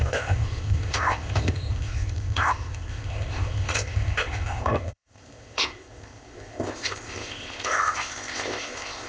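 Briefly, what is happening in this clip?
Chicken and potato curry sizzling in a metal pan while a spoon stirs it, with repeated scrapes and clicks of the spoon against the pan.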